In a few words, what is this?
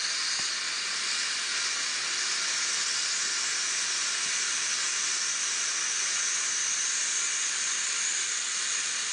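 firework fountain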